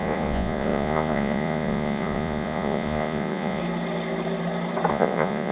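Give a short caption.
Steady drone of a boat engine heard underwater through a GoPro's waterproof housing.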